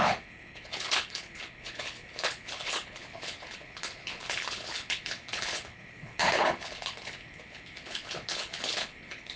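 Plastic and cardboard packaging crinkling and rustling in irregular bursts as it is handled and torn open, the loudest burst about six and a half seconds in.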